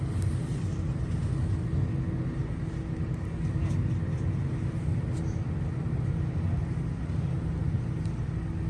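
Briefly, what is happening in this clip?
Ferry's engines and machinery running steadily, heard from the open deck: a low rumble with a steady hum.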